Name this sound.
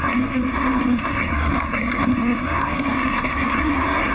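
race truck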